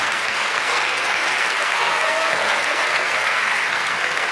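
Studio audience applauding, many hands clapping at a steady level throughout.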